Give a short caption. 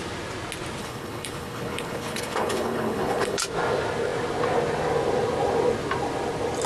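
Small electric motor on a wooden block, run in short spurts.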